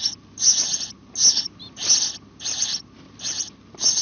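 House sparrow nestlings begging at the nest: short, high, raspy calls repeated evenly about every two-thirds of a second.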